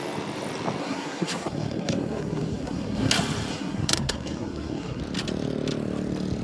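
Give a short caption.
A small 70cc single-cylinder motorcycle engine: clicks and rattles over a low rumble.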